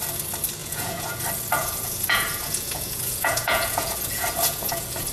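Chopped green onion frying gently in melted anchovy butter in an enamelled cast-iron pot, with a steady soft sizzle. A spoon stirs it and knocks sharply against the pot several times.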